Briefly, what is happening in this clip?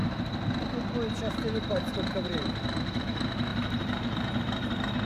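A distant tractor-bulldozer's engine running as it approaches, a steady low rumble.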